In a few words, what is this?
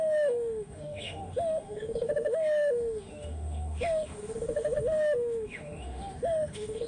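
dove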